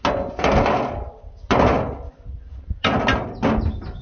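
Sheet-metal griddles and iron stands clanking against each other as they are handled and set down: about five sharp metallic knocks, each ringing briefly as it fades.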